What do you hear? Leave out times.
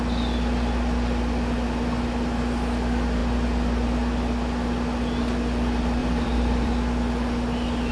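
Steady machine hum: one constant low-pitched tone over a low rumble, unchanging throughout, with a few faint short chirps coming and going above it.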